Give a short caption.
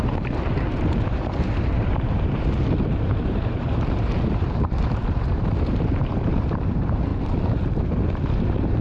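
Steady wind buffeting an action camera's microphone as a Onewheel rolls along a desert gravel trail, with the board's tyre rolling over gravel underneath.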